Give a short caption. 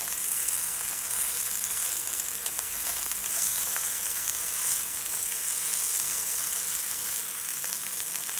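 Thick beef steak sizzling loudly on a hot barbecue.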